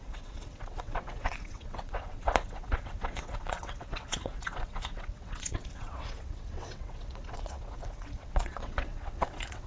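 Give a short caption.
Close-miked eating by hand: wet chewing, lip smacks and the squish of fingers working soft biryani rice and chicken, as a dense run of short irregular clicks over a steady low hum.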